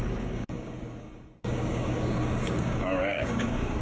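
Steady hum of a residential central air-conditioner condenser unit running. About two-thirds of a second in the sound cuts out sharply, fades almost to silence and comes back abruptly about a second later; a man's voice is heard briefly near the end.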